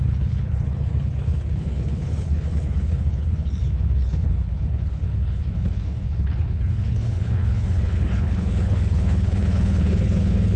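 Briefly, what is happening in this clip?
Motorcade vehicles driving past.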